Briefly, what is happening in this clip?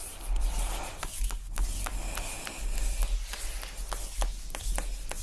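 ASMR hand sounds close to the microphones: palms and fingers rubbing and flicking in quick strokes.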